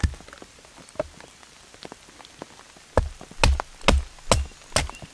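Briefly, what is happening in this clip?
Knife being batoned through a wooden stick to split it.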